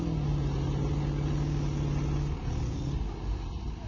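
Engine running hard at a steady pitch while a tractor tows a hay-laden truck by a cable, with a brief dip in pitch about two and a half seconds in.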